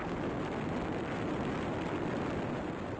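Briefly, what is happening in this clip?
Wind rushing over the microphone of a camera carried on a moving bicycle.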